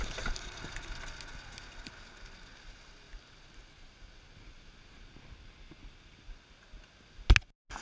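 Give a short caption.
Tyres hissing on a wet road and wind rushing over the microphone as a small electric motorcycle rides in the rain.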